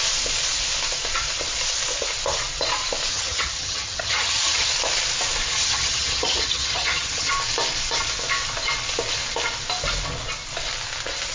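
Spring onion, ginger slices and a garlic clove sizzling in hot oil in a wok, with a wooden spatula scraping and clicking against the pan as they are stirred.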